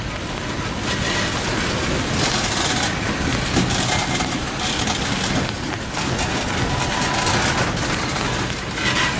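Loaded coal cars of a freight train rolling past on steel rails: a steady rumble and clatter of wheels on track, with faint brief high squeals a few times.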